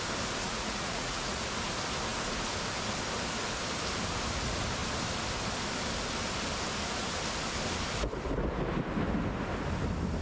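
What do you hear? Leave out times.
Heavy rain pouring steadily in a thunderstorm.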